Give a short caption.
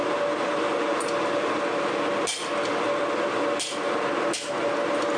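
Hand hammer striking hot steel bar stock on an anvil.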